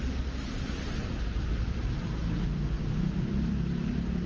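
Road traffic in the rain: a steady low rumble of vehicle engines under an even hiss, with an engine's low hum building from about two seconds in.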